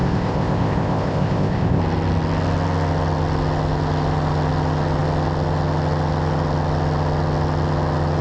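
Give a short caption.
Powered parachute's pusher engine and propeller running steadily in flight.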